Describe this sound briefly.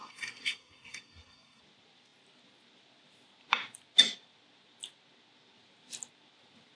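Metal fork clinking and scraping on a ceramic plate while cake is eaten from it: irregular sharp clicks that come in scattered clusters, with quiet gaps between.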